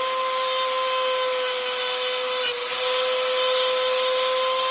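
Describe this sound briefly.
Small rotary tool running steadily with a high whine that wavers slightly under load, its buffing wheel rubbing over a guitar's metal frets with metal polish paste.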